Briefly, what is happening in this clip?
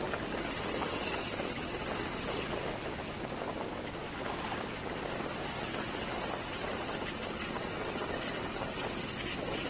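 Onboard noise of a vehicle driving along a road: a steady low rumble of engine, tyres and wind.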